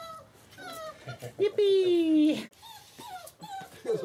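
German Shorthaired Pointer puppy, about five weeks old, whining: a few short whimpers, then one long, loud whine about two seconds in that falls slightly in pitch, and a few faint whimpers near the end.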